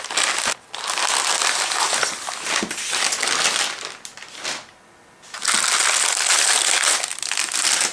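Clear plastic packaging bags crinkling as hands handle and open them. The crinkling comes in bursts, with a short break about half a second in and a longer pause about four and a half seconds in.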